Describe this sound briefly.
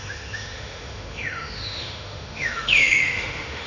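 Birds calling over and over: many short chirps that each sweep downward in pitch, some overlapping one another, over a faint steady outdoor background.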